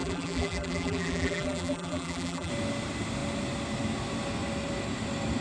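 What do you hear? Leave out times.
Interior running noise of a Nagoya Municipal Subway 6000-series train, unrenovated car 6720: wheel and track rumble with the whine of its original Toshiba GTO-VVVF inverter and traction motors.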